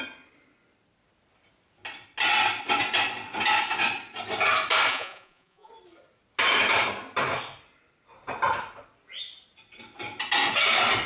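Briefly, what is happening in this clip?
China plates and cutlery clinking and clattering as a dishwasher is unloaded, in four bursts of clatter with short silences between.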